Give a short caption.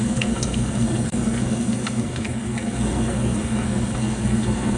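Cassava-and-taro cakes deep-frying in hot oil in a stainless steel pan: a faint, steady sizzle and bubbling with scattered small pops.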